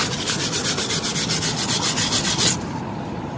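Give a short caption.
A chipping hammer striking a stick-weld bead on galvanized angle steel to knock off the slag: a long run of sharp metallic taps with a ringing note. After a short pause comes a steady scratchy scrubbing as the weld is cleaned.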